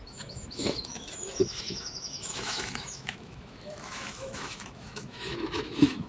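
Polystyrene roof of a mini-plus beehive lifted off and set back on: foam scraping and rubbing with a few light knocks, the loudest a thump about six seconds in as the roof goes back down. A small bird sings a quick high trill about one and a half seconds in.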